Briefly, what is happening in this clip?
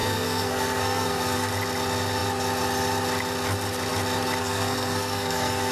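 Valtra A93 tractor's diesel engine running steadily under load while its PTO drives an Agrimaster KP2600 flail mower cutting grass: a constant drone with steady whining tones.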